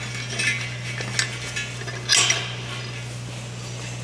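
Steel clamp-kit hardware knocking against the steel wheel as it is handled on the milling table: a few faint taps and one sharp metallic clink a little past halfway, over a low steady hum.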